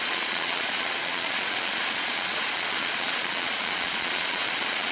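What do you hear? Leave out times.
Waterfall spilling in several streams down a stepped stone dam into a pool: a steady, even rush of splashing water.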